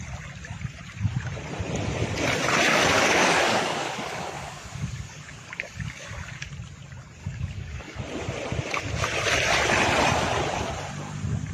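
Ocean surf: waves washing in and drawing back, swelling twice.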